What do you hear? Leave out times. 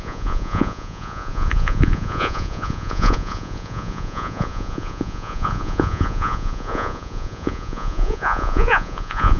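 Skiing through deep powder, heard from a camera on the skier: the rush of skis through snow and wind on the microphone, uneven and gusty.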